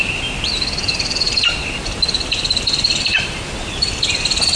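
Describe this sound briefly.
Lesser spotted eagles at the nest calling.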